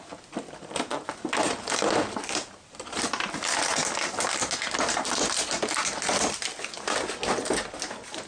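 Cardboard door of an advent calendar being pried and torn open, with crinkling of the packaging inside, in irregular rustling, scraping bursts and clicks.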